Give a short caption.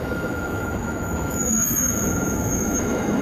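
Qube diesel freight train passing close by.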